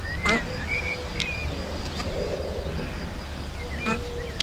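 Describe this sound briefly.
Honeybees buzzing: a faint steady hum with several short, wavering buzzes as single bees fly close past the microphone.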